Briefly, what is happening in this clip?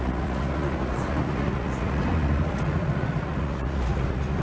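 Scania N94UD double-decker bus under way, heard on board: the engine drones loud and steady over road noise, its pitch stepping up and down several times as the bus speeds up and slows.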